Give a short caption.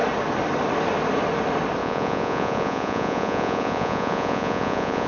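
Handheld gas torch burning with a steady hiss, its flame held on the blades of pruning shears to sterilise them.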